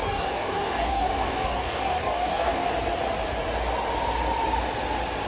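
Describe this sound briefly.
BART Legacy Fleet train pulling into an underground station.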